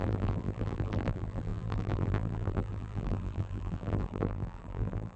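Wind buffeting the microphone in the open cockpit of a moving 1961 Jaguar E-Type roadster, over the low drone of its 3.8-litre straight-six. The gusty rush eases a little near the end.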